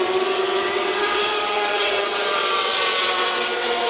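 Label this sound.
race car engine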